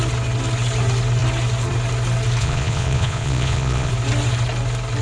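Toy cement mixer truck running with a steady, unbroken low hum like an idling engine, over a fine hiss as sand streams out of its chute.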